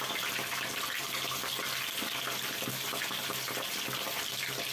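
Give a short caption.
Whole Indian mackerel (ikan kembung) frying in hot oil in a wok: a dense sizzling crackle that starts suddenly as the first fish goes in and grows a little louder as more fish are laid in.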